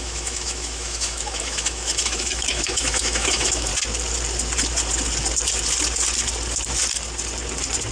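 Shrimp in a thick sauce simmering in a frying pan: faint, irregular bubbling and popping, with a few louder pops about two and a half to three and a half seconds in.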